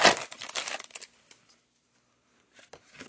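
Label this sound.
foil wrapper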